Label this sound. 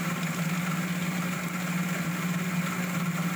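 food processor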